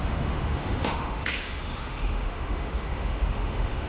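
Tennis serve: the racket strikes the ball sharply about a second in, then a second sharp knock follows half a second later and a fainter click comes near three seconds. A low steady rumble runs underneath.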